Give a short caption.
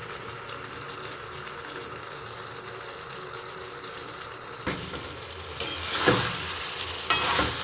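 Chicken curry sizzling in a metal wok as it is cooked down.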